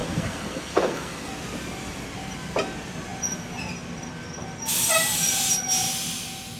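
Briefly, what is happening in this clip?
Ichibata Electric Railway 7000-series and 2100-series electric trains pulling into a station together: wheels clacking over rail joints again and again, a motor whine falling in pitch as a train slows.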